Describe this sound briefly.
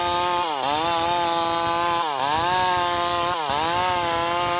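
VTS MS 381 two-stroke chainsaw at full throttle, ripping an acacia log lengthwise along the grain.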